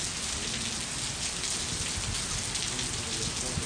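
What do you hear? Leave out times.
Heavy rain pouring steadily onto pavement.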